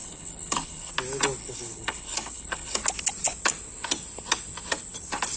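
Irregular sharp clicks and taps, several in quick succession about three seconds in, over a steady high-pitched insect buzz.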